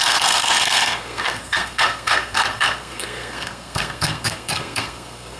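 Steel M8 nuts being spun by hand along threaded rods: a short scraping run, then a series of small metallic clicks and rattles, about three or four a second, as the nuts turn on the threads.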